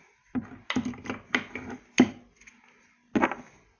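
Heritage Rough Rider single-action .22 revolver being handled as its cylinder is fitted back into the frame: a string of sharp metal clicks and clacks, the loudest a little past halfway and a last couple near the end.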